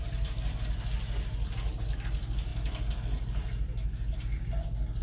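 Hot cooking water poured off a pot of boiled green bananas and yam into a sink: a steady rush of splashing water over a constant low hum.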